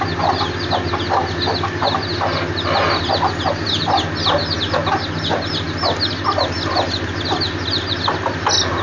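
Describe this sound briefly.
Local-breed chicks peeping in quick, high, short notes that run on throughout, with hens clucking now and then.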